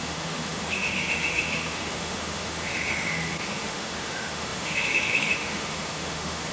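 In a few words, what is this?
animal call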